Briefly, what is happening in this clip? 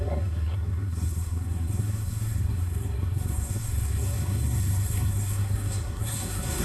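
An MBTA HSP-46 diesel locomotive pushing a departing commuter train of bilevel coaches past at close range.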